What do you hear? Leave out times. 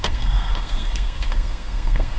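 A few scattered sharp ticks and knocks as a bass is netted beside a kayak and the landing net is lifted aboard, over a steady low rumble.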